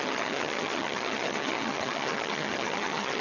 Lost Maples State Park, TX, USA - Lost Maples Rocky Rivulet
Recorded with a pair of DPA 4060s into a Marantz PMD661